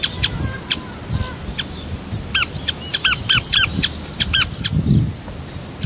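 Red-and-white spinetails calling: short rising-and-falling notes, a few per second, in three bouts, the longest in the middle. A brief low rumble comes just past the middle.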